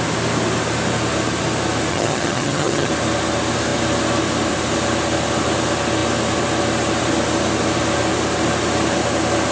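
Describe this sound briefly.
Walter Helitronic Vision CNC tool grinder running its warm-up program: a steady machine hiss with several steady hum tones in it.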